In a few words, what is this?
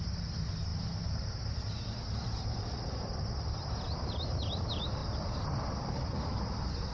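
grosbeak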